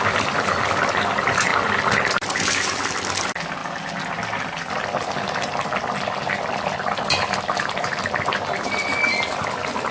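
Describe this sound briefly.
Fish curry boiling in a steel kadai.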